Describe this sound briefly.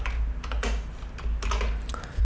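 Computer keyboard typing: a few scattered, irregular keystrokes as a short value is typed into a line of code.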